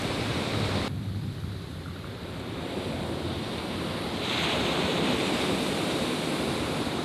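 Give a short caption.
Ocean surf washing onto the beach in a steady rush that swells and eases, with wind buffeting the microphone.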